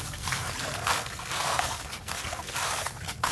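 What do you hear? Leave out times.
Gritty concrete chunks crumbled by hand, the loose grit and sand trickling and pouring into a tub of water, in repeated bursts with short pauses between handfuls.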